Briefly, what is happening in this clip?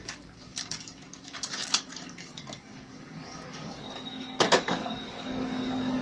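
Handling noise from unpacking a tractor piston ring set: plastic and cardboard packaging rustling, with scattered light clicks and taps as the thin metal rings are handled.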